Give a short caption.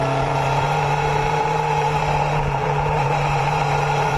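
Kawasaki Zephyr's air-cooled inline-four engine running under way on the road, heard from the bike, with a steady engine note.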